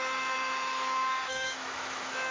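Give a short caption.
DeWalt DW621 plunge router running at speed with a steady whine, its bearing-guided ogee bit cutting a profile along the edge of a wooden frame.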